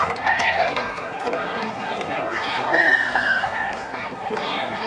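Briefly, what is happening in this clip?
Several voices shouting and calling to one another at once, overlapping throughout: players' on-field calls during touch football play.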